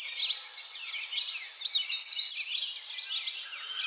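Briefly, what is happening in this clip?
Birdsong ambience.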